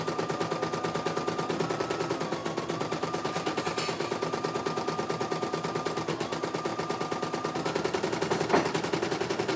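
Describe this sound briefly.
CNY E900 portable computerized embroidery machine stitching a test design at speed: a fast, steady needle rattle with a motor whine that dips in pitch now and then.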